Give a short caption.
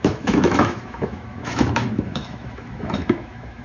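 Irregular knocks, taps and rattles of a golf ball and a kitten's paws against the hard plastic cups and ball-return end of an indoor putting green.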